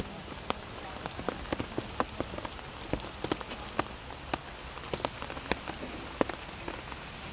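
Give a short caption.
Water drops falling on wet leaves and rocks.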